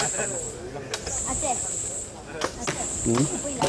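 Machetes chopping bamboo: about five sharp strikes at irregular intervals, with people talking in the background.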